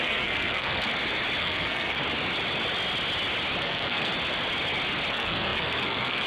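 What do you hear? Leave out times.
Steam locomotive venting steam at close range: a loud, steady hiss.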